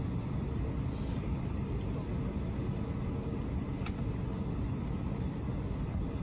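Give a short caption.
Steady low rumble inside a parked Airbus A321 cabin at the gate during boarding, with faint passenger voices and a few light clicks and knocks.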